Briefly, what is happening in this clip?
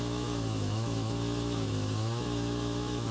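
STIHL-branded 20-inch two-stroke gas chainsaw running without cutting.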